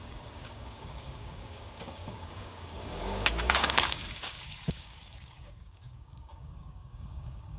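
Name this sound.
water balloon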